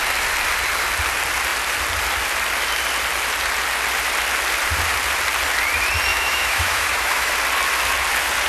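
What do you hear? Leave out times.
Audience applauding steadily.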